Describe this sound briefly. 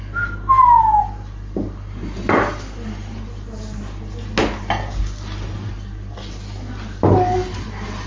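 A short high note.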